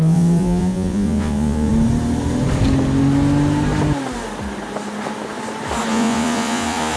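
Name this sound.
car engine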